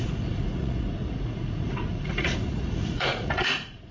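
Two sharp clacks about half a second apart, near the end, as stacked sediment sieves are handled and knocked together on a lab bench, over a low steady background hum.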